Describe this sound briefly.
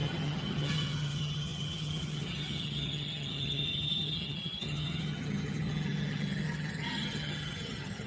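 Slow, stop-and-go city traffic heard from inside a car: a steady low rumble of engines and tyres.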